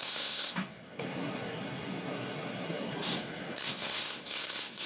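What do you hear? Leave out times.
MIG welder arc running beads on a steel exhaust straight pipe.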